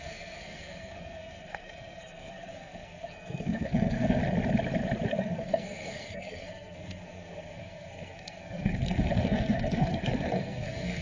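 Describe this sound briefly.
A scuba diver breathing underwater: a faint hiss of inhaling through the regulator.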